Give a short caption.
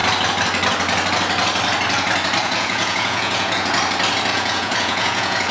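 Harley-Davidson Iron 883's air-cooled 883 cc V-twin running at a steady idle through Vance and Hines exhaust pipes, loud.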